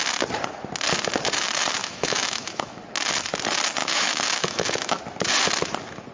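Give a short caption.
A 100-shot, 8 mm consumer firework battery cake firing in rapid succession: a near-continuous stream of small launches and crackling bursts.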